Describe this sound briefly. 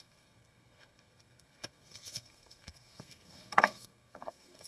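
A hockey card pack wrapper being torn open by gloved hands.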